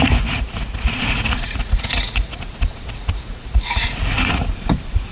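Kayak paddle strokes, the blades dipping and swishing through the water several times a second or two apart, with low bumps and rumble underneath, all muffled through an enclosed waterproof camera housing.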